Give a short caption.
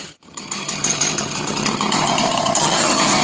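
Husqvarna two-stroke chainsaw cutting through the limbs of a downed tree.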